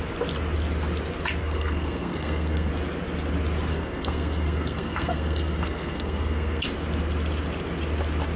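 Kerry Blue Terrier puppies eating raw hamburger and milk formula from a shallow dish: soft wet chewing and smacking clicks, two of them sharper. A steady low hum runs underneath.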